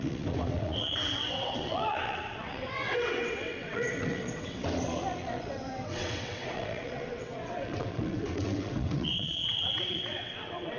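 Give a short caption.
Dodgeballs bouncing and smacking on a hardwood gym floor and off players, echoing in a large gym, with players shouting.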